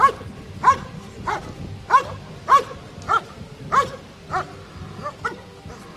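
A dog barking steadily and rhythmically at a helper hidden in a blind, a hold-and-bark in protection work, about two barks a second. The barks grow weaker and stop about a second before the end.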